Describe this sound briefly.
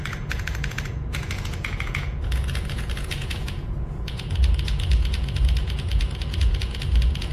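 Typing on a Shelby 80 tenkeyless mechanical keyboard with an aluminium plate, plate foam, Yokeebs x Noir Horizon switches and GMK Light Honor keycaps.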